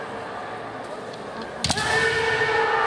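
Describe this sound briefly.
Kendo kiai: a long, held shout from a fencer fades early on.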